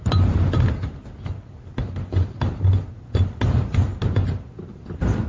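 A metal can being opened by hand: faint, irregular metallic clicks and scrapes, with light handling rustle between them.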